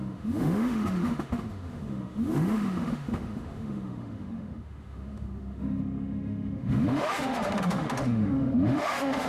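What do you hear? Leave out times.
Lamborghini Huracán LP610-4's 5.2-litre V10 free-revving in place through a Power Craft aftermarket exhaust. The throttle is blipped again and again.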